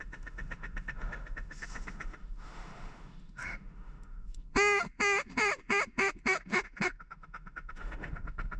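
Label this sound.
duck call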